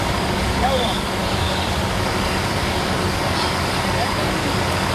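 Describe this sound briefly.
A car engine idling steadily with a constant low hum, under the open bonnet of a Hindustan Ambassador while its air-conditioning is charged with refrigerant through a gauge manifold.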